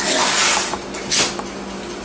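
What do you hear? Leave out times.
Breathy puffs of someone blowing through a bubble wand.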